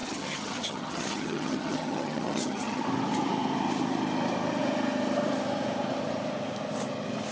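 A motor vehicle's engine running steadily for several seconds as it passes, its pitch dropping a little about halfway through.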